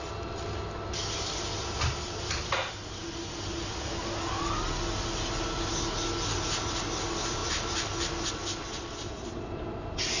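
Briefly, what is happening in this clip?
Supco Port-A-Blaster portable pressure washer at work on a mini-split indoor coil: the pump hums steadily and the water spray hisses against the coil fins.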